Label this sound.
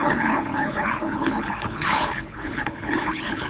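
spoon stirring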